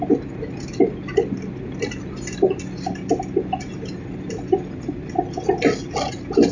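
Irregular light clicks and knocks of a Mahindra Jeeto mini-truck's cab rattling as it drives over a rough, patched road, over a faint low hum, with the strongest knocks about five and a half and six seconds in.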